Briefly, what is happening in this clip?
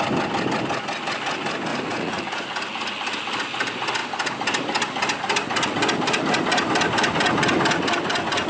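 John Deere R two-cylinder diesel tractor engine running with its rhythmic exhaust beat while pulling a tillage implement under load.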